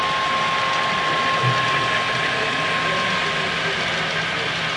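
Model train running on the layout: a steady mechanical whir of the locomotive's gearing and wheels on the track, with a thin steady whine.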